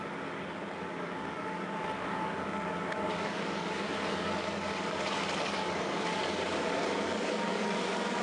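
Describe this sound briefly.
CSR diesel locomotive running as it approaches and passes, getting steadily louder.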